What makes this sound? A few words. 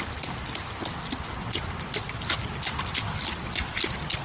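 footsteps splashing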